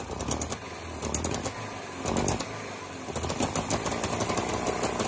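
Trabant 601's air-cooled two-cylinder two-stroke engine running, with a rapid ticking. The owner puts this down to the exhaust primary and cylinder head gasket leaking, because their bolts were under-torqued.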